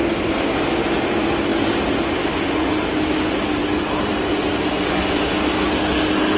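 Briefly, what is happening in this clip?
Hydraulic pump of a radio-controlled model Komatsu PC490LC excavator whining as it digs. Its high pitch rises and falls slowly as the boom and bucket take load, over a steady hum and the constant din of a busy hall.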